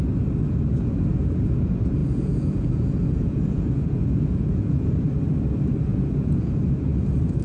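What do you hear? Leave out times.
Steady low roar of an Airbus A330-300's twin engines and airflow heard inside the cabin at a window seat over the wing during the climb-out.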